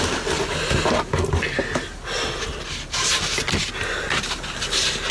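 Rustling and small knocks of boxed items and packaging being handled, with one sharp knock a little past halfway and a smaller one just after it.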